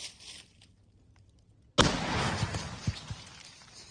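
A single .30-30 rifle shot about two seconds in, sudden and by far the loudest sound, its bullet smashing through a row of hedge apples. The report fades over about a second, with a few softer thumps after.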